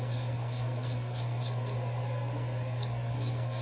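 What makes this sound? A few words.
straight razor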